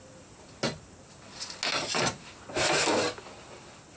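Wooden skid strips being slid out from under a drawer that sits on newly fitted metal drawer runners: a sharp wooden knock about a second in, a few clicks, then a longer scrape of wood on wood near three seconds.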